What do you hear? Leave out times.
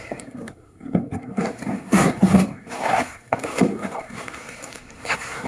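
Cardboard shipping box being opened and handled by hand: irregular rubbing, scraping and knocks of the cardboard flaps.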